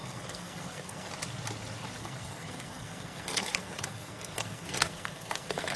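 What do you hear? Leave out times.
Tomato-and-spice masala bubbling and sizzling in oil in a kadhai on low heat.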